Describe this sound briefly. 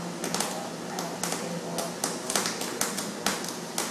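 About a dozen irregular light taps and clicks.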